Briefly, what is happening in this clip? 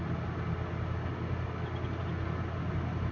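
Film projector running: the steady hum of its motor and fan, unchanging throughout.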